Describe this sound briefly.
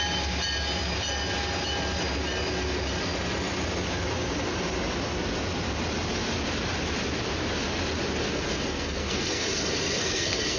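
Diesel freight train passing close: the locomotives' engines give a heavy low rumble, and the cars' wheels clack in an even rhythm over the rail joints. Steady high-pitched wheel squeal runs through the first two-thirds and fades out.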